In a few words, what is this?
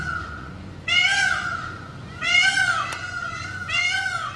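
peacock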